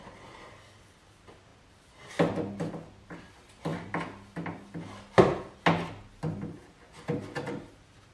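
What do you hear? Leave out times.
Stainless steel exhaust rear muffler being offered up and pushed onto its pipe by hand under a raised car: metal clunks, knocks and scraping. A few single knocks come first.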